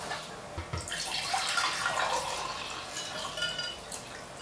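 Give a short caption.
A ceramic plate set down on a stone countertop with two quick clinks.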